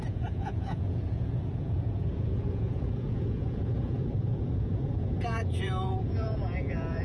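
Steady low rumble of car wash machinery heard from inside the car's closed cabin, with a few light clicks about half a second in. A person's voice comes in near the end.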